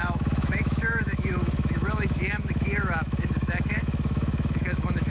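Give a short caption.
Dirt bike fitted with a snow-bike track kit, its engine idling steadily.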